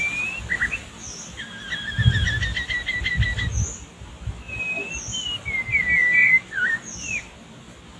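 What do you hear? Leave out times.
White-rumped shama singing a run of varied whistled notes and slurs.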